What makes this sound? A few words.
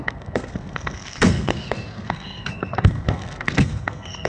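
fireworks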